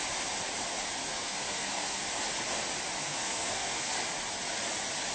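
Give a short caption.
Waterfall.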